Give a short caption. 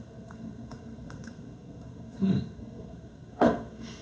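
Scattered light clicks and taps from kitchen items being handled during drink preparation.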